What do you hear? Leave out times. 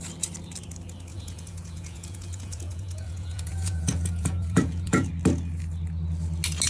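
Small metal clicks and clinks as vintage Zippo lighter parts, the insert and case, are handled and set down.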